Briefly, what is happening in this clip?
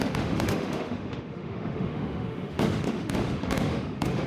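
Aerial firework shells bursting in a dense barrage.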